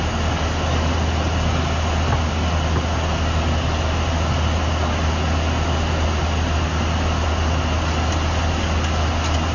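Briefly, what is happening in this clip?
Steady flight-deck noise of a Boeing 737-800 in flight: a low drone with rushing airflow and engine noise.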